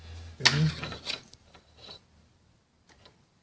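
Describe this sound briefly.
Close handling noise from hands working cord and tape on a fishing rod's wrapped handle.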